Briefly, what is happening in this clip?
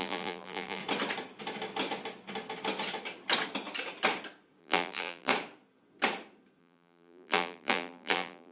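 Electromechanical pinball machine's relays and stepper units clicking rapidly and continuously, a dense mechanical clatter.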